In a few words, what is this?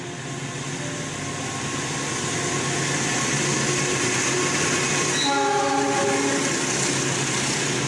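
train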